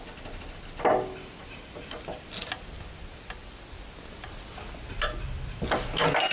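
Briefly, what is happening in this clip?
Hand wrench clinking and clicking on the backhoe's hydraulic line fittings as the hoses are worked loose: a few separate metal clicks.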